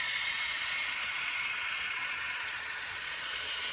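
Märklin mini-club Z scale model trains running on the track: a steady, high whirr and hiss from their small electric motors and wheels.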